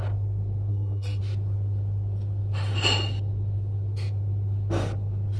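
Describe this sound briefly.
A steady low hum.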